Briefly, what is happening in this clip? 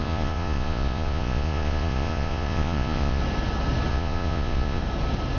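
Medical helicopter in flight heard from inside the cabin: the steady, loud drone of its engine and rotor.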